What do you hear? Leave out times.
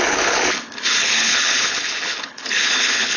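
Cordless electric ratchet running propeller hub bolts in until they seat.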